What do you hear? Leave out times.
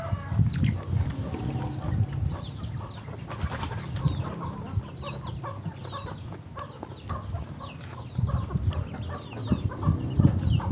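Chickens clucking close by.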